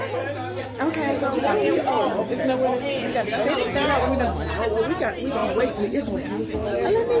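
Several women's voices talking over one another: overlapping chatter in a large room. A low hum comes and goes underneath.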